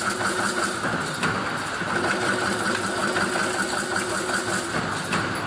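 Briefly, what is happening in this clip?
Automatic double-wire chain link fence weaving machine running.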